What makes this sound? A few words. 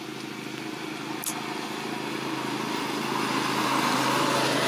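motorcycle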